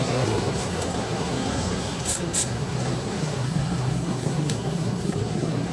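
Steady road-traffic rumble and hiss, with a couple of light clicks a little over two seconds in.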